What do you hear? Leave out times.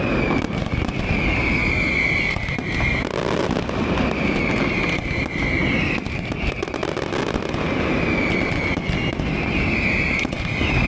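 Aerial fireworks display: a continuous run of bangs and crackles.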